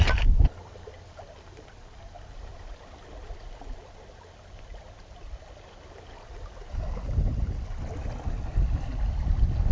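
Shallow river water trickling faintly over pebbles. Wind buffets the microphone for a moment at the start and again from about seven seconds in, as a low rumble.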